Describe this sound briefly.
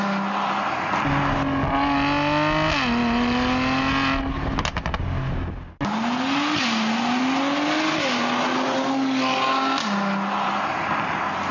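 Mercedes-AMG C43's twin-turbo V6 through a Fi Exhaust valvetronic catback, accelerating hard in three separate runs. Its pitch climbs steeply and drops back at each upshift.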